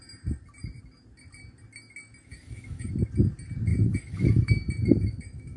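A flock of sheep grazing in a pasture, with irregular low rumbles that get louder about two and a half seconds in, over faint steady high ringing tones.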